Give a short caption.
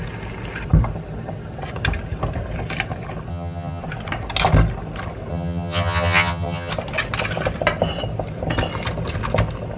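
A pot of water boiling under a glass lid, with clinks and knocks of the lid and of cabbage leaves being put into the pot.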